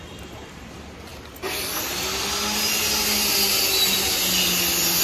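A motor-driven machine starts suddenly about one and a half seconds in and runs on loudly, with a steady low hum under a hiss.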